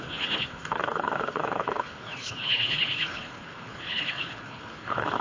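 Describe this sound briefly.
Livestock bleating.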